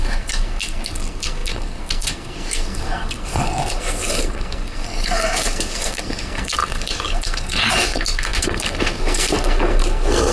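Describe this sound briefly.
People chewing steamed chicken momos (dumplings) at close range: a run of small wet mouth clicks and lip smacks.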